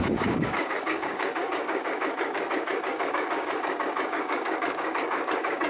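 Small boat engine running steadily at low speed, with a rapid, even pulse. There is a brief low thump near the start.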